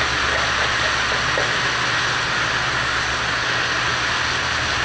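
Wild mushrooms (callampas) sizzling steadily in a frying pan as they cook down and give off their juices, with a few faint light ticks in the first second or so.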